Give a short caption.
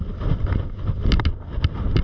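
Skis hissing and scraping through soft, tracked-out powder snow on a downhill run, with wind rushing over the microphone.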